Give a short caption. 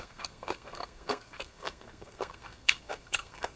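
Mouth eating crisp cucumber bibimbap: cucumber slices crunching in quick repeated bites with wet chewing, in several louder bouts of crunching.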